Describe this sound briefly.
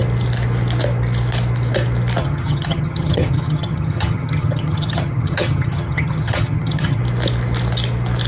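German shorthaired pointer gnawing a beef soup bone with her back teeth.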